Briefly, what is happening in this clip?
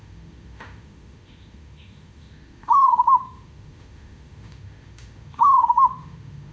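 Zebra dove cooing.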